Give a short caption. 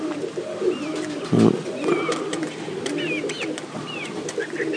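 Domestic pigeons cooing continuously, many coos overlapping one another.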